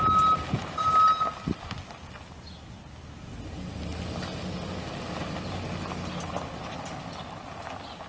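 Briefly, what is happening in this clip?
A 2003 Chevrolet Silverado 2500HD's 6.0-litre V8 gas engine running as the truck is driven, its sound swelling and easing off.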